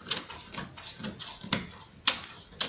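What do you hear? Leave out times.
Tailor's scissors cutting through a double layer of cloth.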